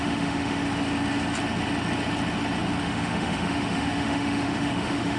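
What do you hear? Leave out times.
2006 Bowie IBD-7 straw blower running loud and steady.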